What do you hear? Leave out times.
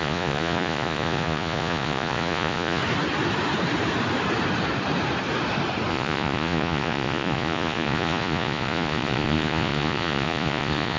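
Floodwater rushing and churning over a lake's overflow spillway close to the microphone: a loud, steady rush of white water.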